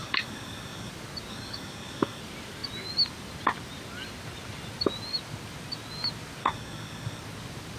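Tennis ball hits and bounces during a rally: six sharp, hollow pops of the ball off strings and court, about one and a half seconds apart, heard faintly from across the court.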